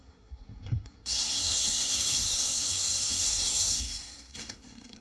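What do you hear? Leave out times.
Small cordless screwdriver driving a screw through a wire rack bracket into the wall.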